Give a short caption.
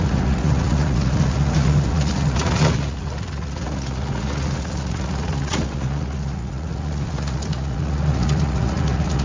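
Kioti DK45SE compact tractor's diesel engine running steadily, heard close up from the machine.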